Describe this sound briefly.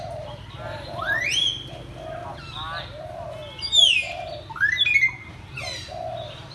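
Common hill myna giving loud upward-sweeping whistles, about three of them.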